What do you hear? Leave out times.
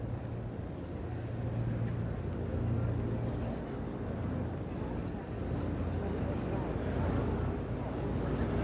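Tennis stadium crowd murmuring during a rally.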